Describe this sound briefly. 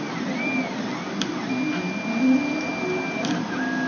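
Prusa i3 3D printer printing: its stepper motors sing in short rising and falling tones as the print head moves back and forth, over a steady hum. A few sharp ticks come through now and then.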